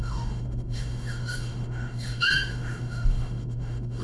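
A few short, high-pitched animal calls, the loudest about two and a half seconds in, over a steady low hum.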